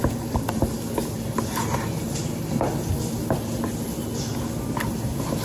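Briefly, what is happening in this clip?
Wooden spoon stirring thick mashed potatoes in a saucepan: soft mushy scraping with irregular taps and knocks of the spoon against the pan.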